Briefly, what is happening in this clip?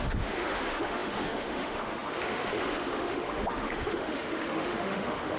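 Fast river current rushing and rippling steadily around a wading angler.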